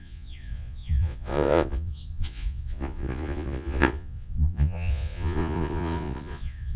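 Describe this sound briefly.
Steel driveshaft slip yoke being wiggled and pulled out of a transmission's output by hand: metal knocks and scraping.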